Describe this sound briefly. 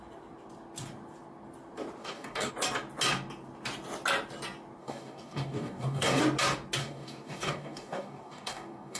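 Hands dismantling a diesel air heater's casing: irregular clicks, knocks and scrapes of a sheet-metal cover plate and plastic housing parts being handled and pulled apart.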